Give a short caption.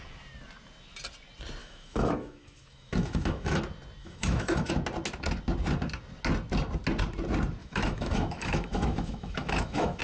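A few knocks and thumps.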